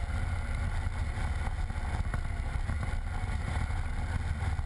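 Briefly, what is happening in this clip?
Off-road vehicle engine running steadily under way on a wet dirt trail, mixed with wind and tyre noise on a low-mounted camera.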